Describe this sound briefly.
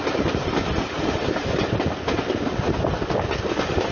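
Steam-hauled train behind GWR Small Prairie 2-6-2 tank engine no. 5542 running at speed, heard from an open carriage window: a steady running noise with the wheels clattering over the rails.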